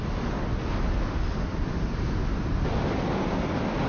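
Surf breaking and washing up the beach, with wind rumbling on the microphone. About three seconds in, the wash of the surf grows louder.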